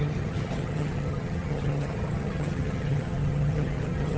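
Steady low background rumble with a faint, steady hum above it, unchanging throughout.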